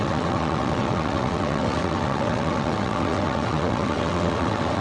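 Steady room tone: an even hiss over a low, constant hum, with no distinct sounds standing out.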